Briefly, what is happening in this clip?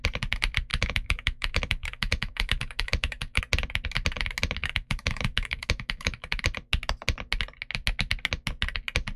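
Typing on an Ajazz AK870 TKL mechanical keyboard with Ajazz Maillard linear switches and PBT Cherry-profile keycaps: a fast, continuous stream of key strikes.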